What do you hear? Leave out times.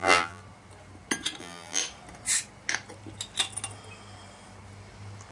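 Heavy enamelled cast-iron pot lid being lifted off and handled.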